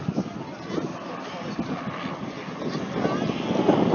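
Bell 206 JetRanger helicopter flying past at a distance, its single turbine and two-bladed rotor heard as a steady running sound, with indistinct voices of people nearby.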